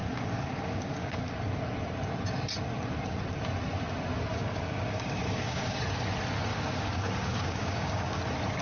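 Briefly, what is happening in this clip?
Oil sizzling in a frying pan with fried garlic, onion and mackerel.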